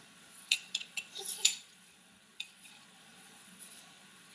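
A spoon clinking against a mug as a drink is stirred: a quick run of clinks about a second in, then a single tap and another near the end.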